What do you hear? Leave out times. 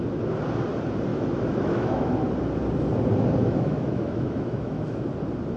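Outdoor ambience of road traffic and wind on the microphone.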